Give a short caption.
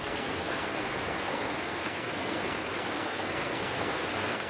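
Heavy rain falling steadily as an even hiss, with runoff pouring off a roof edge onto the ground.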